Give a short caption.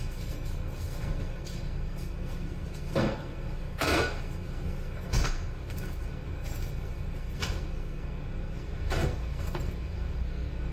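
Scattered knocks and clicks of kitchen handling, like cupboard doors or things set down on a counter, over a steady low hum.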